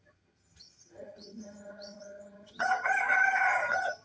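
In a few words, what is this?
rooster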